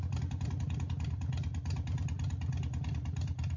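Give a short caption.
Harley-Davidson Forty-Eight's 1200 cc V-twin idling steadily through Vance & Hines Shortshots exhaust with the baffles removed: a loud, deep, even exhaust beat, at about 91–92 dB right by the pipes.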